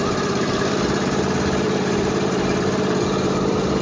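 John Deere Z335E zero-turn mower's V-twin air-cooled engine idling steadily, just started warm without choke.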